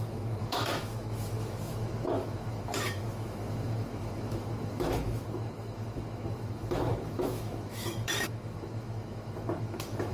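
Metal spatula and tongs knocking and clinking on the stainless steel plate of a rolled-ice-cream cold plate while a chocolate bar is chopped: about ten scattered sharp taps, the loudest about four and a half seconds in. A steady low hum runs underneath.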